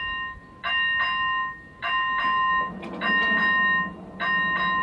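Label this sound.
level crossing bell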